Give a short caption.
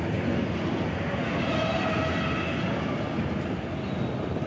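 Siemens Taurus electric locomotive and a long freight train of flat wagons passing close by.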